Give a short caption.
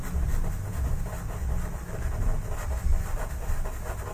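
Faber-Castell Pitt pastel pencil worked over paper in short, irregular strokes, a soft scratching and rubbing with uneven low bumps.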